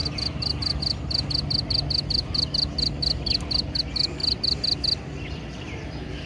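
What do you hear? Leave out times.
Rural outdoor ambience.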